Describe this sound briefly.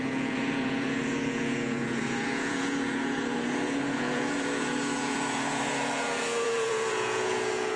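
Dominator gyroplane's Rotax engine and pusher propeller running steadily during a fly-by.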